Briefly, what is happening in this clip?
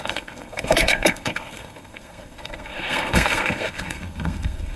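Scattered metallic clicks and clinks from a brake line bender being worked on a steel high-pressure fuel line.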